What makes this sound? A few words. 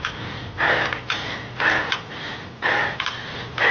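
breathing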